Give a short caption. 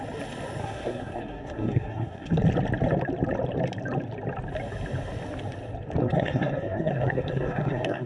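Underwater rushing and gurgling of water heard through a submerged camera.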